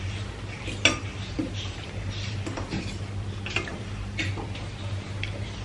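Metal fork and spoon clinking and scraping against a ceramic bowl of thukpa noodle soup while eating, in scattered light clicks, the sharpest a little over half a second in. A steady low hum runs underneath.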